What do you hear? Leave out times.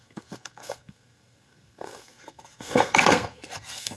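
Warheads Cubes candy packaging being torn open and crinkled by hand.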